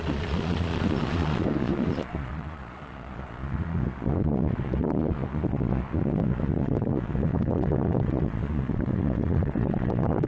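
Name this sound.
wind noise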